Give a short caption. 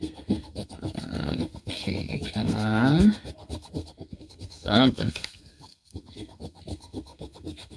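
Metal coin scratching the coating off an instant lottery scratch-off ticket in rapid back-and-forth strokes.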